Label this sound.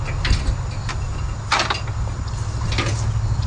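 ladder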